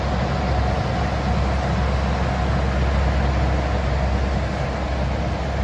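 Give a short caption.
Steady wash of outdoor noise from traffic on a seafront road and small waves breaking on the shore beyond it, with a strong low rumble underneath.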